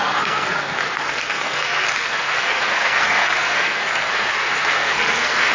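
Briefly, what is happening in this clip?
A theatre audience applauding steadily, a sustained round of clapping after a punchline.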